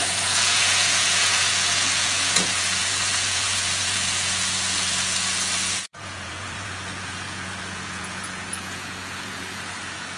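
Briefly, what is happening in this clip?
Chopped poi (Malabar spinach) greens sizzling as they hit hot oil and fried spice masala in a kadhai, with a steady low hum underneath and a few light clicks.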